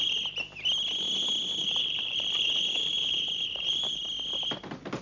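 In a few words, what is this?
police whistle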